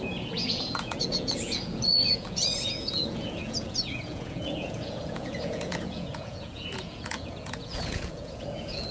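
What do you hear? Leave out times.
Gambel's quail chicks peeping.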